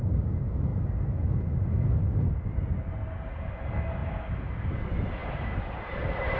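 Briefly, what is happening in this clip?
Airbus A321neo airliner landing. First a low rumble of wind and distant engine.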